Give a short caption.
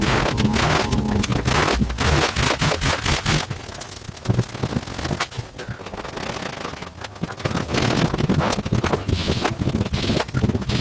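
A rapid run of wet scraping and squeegee strokes over a waterlogged rug and the vinyl floor liner.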